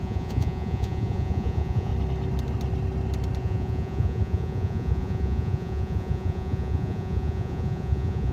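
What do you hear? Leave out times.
Cummins ISX 11.9-litre six-cylinder diesel of a 2014 MCI D4500CT motor coach running steadily at an unchanging engine speed. It makes a loud, low sound with a steady hum, and light clicks are scattered through it.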